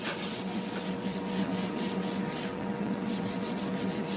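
Hand sanding block with sandpaper rubbed in quick back-and-forth strokes along the edge of a wooden cabinet door, smoothing a table-saw cut and rounding over the corners, with a short pause about three seconds in.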